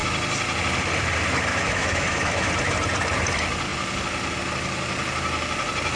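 A workshop machine running steadily, with a low motor hum under a higher hiss that grows louder from about a second in until nearly four seconds in.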